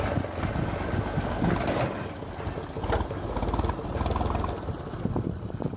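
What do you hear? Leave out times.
Tractor engine running with its hitched paddy thresher, amid scattered knocks and clatter.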